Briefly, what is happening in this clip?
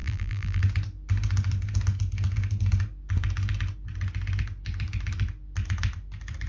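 Continuous typing on a custom 60% mechanical keyboard with lubed, broken-in Hyperglide MX Brown tactile switches, a polycarbonate plate and PBT keycaps, the switches giving a light scratch on each press.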